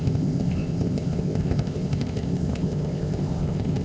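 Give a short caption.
Several racing jet skis' engines running together in a steady, loud drone, their jet pumps churning water.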